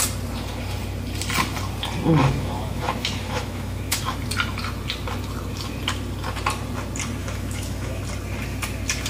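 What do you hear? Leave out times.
A mouthful of taco salad with crisp tortilla chips being chewed close to the microphone.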